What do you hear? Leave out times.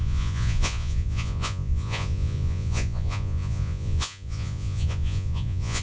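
Plastic clips and housing of a phone's LCD display module being forced apart by hand.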